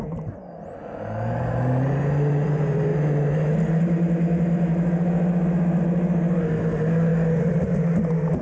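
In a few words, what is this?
drone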